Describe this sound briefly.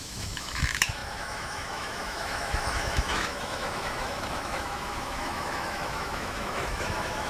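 Handheld torch burning with a steady hiss.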